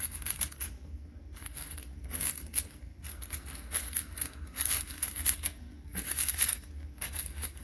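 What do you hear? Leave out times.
A new Qiyi Wuque 4x4 speedcube being turned quickly, its plastic layers clicking and scraping in rapid, irregular runs. The cube is fresh out of the box and still breaking in, rough ("sandy") but already getting faster.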